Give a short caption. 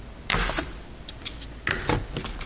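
Tools and a plastic tool case being handled on a workbench: a string of sharp clicks and knocks.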